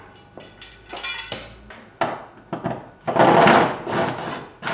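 A run of short, irregular clanks and scrapes of metal parts and tools being handled during exhaust work, with the loudest clatter a little past halfway.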